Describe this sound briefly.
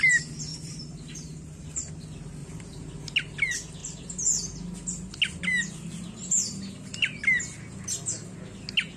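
Caged tailorbird (prenjak coki) calling.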